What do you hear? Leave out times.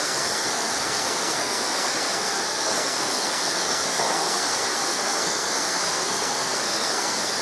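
Heavy rain falling steadily, an even, unbroken hiss of downpour with no thunder.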